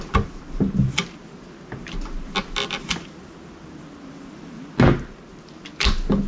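Scattered light taps and clicks of craft tools and stamps being handled on a tabletop, with one sharper knock about four and a half seconds in and a quick cluster of knocks near the end.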